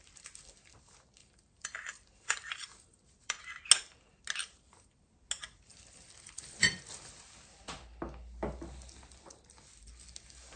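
A metal spoon clinking and scraping against a ceramic bowl in a series of short taps, the sharpest about three and a half and six and a half seconds in.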